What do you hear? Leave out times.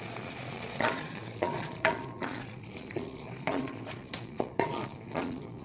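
Tomato sauce simmering and reducing in a cast-iron skillet, with a steady sizzle and bubbling.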